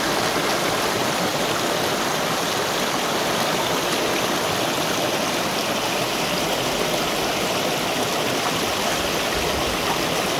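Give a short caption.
A shallow river rushing over stones in a small rapid, a steady sound of running water.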